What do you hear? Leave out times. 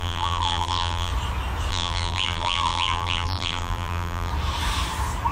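Birds chirping in the background.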